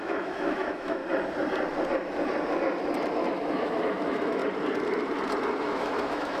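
G-scale model steam locomotive, a Union Pacific 844, hauling a long freight train past on the track: a steady, even running rumble of the train on the rails.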